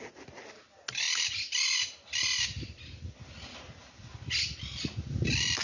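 Harsh, repeated squawking calls of monk parakeets, in short separate bursts. Near the end comes a sharp crack, the shot of a PR900S PCP air rifle, and it is the loudest sound here.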